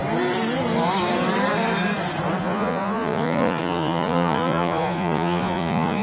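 Several radio-controlled racing trucks running together, their motors revving up and down so that their whines rise and fall over one another.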